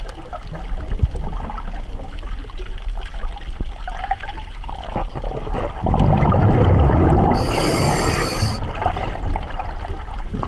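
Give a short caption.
Underwater breathing from a Spare Air mini scuba bottle, heard through a GoPro's waterproof housing.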